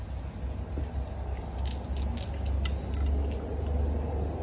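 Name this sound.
pebbles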